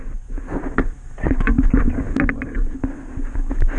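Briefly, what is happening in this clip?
Handling noise from a GoPro Hero Session camera dangling on fishing line: irregular knocks, bumps and rubbing as it swings against the angler's shirt and the rod, over a low rumble.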